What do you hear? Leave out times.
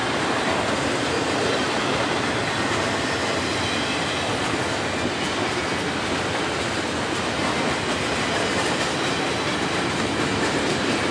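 Double-stack intermodal freight train's loaded well cars rolling past.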